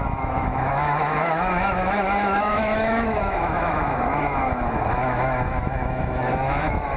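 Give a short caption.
100cc Parilla reed-valve two-stroke kart engine at racing speed, heard from the driver's seat.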